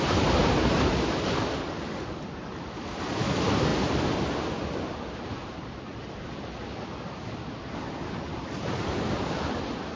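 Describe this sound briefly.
Adriatic sea waves washing onto the shore.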